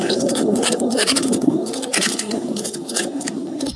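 Trigger spray bottle squirting a soap-and-water solution onto rose leaves in a quick series of short spritzes, with leaves and stems rustling as a hand moves through the foliage.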